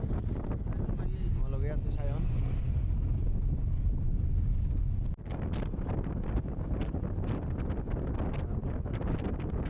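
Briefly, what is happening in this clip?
Steady road and engine rumble inside a moving passenger van, with wind buffeting the microphone.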